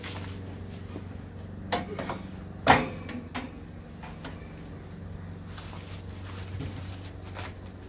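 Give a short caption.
Irregular knocks, clicks and clatter of tools and parts being handled during hands-on repair work on an air-conditioner fan motor, over a faint steady low hum.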